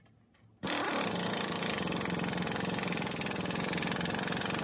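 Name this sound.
impact wrench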